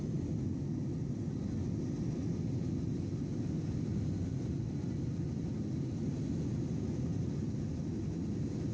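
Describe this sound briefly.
Jet airliner engines and airflow heard inside the passenger cabin: a steady, deep, even rumble that holds the same level throughout.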